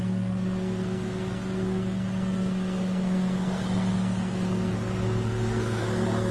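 Scag Tiger Cat II zero-turn mower running steadily at working speed with its bagging system, a constant engine drone with a rushing haze of air, dipping briefly about one and a half seconds in.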